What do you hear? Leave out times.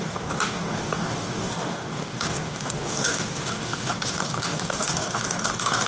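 Light handling noises: scattered soft taps and clicks with paper rustling as a sheet of paper and a glitter-painted cup are moved and turned over each other.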